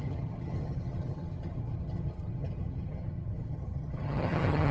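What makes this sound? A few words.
truck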